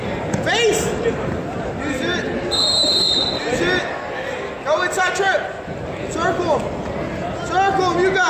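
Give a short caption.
Coaches and spectators shouting short calls at wrestlers in a large gym hall, in several separate bursts.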